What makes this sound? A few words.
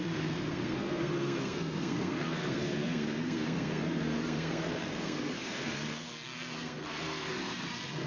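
ATC engine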